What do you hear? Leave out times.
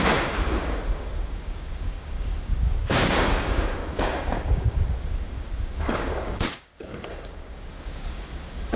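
Shotgun shots at a clay range.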